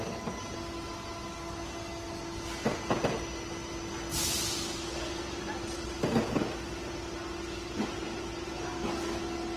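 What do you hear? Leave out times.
PET preform injection moulding machine running.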